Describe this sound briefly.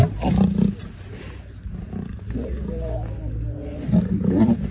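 Lions and a Cape buffalo calling during a kill.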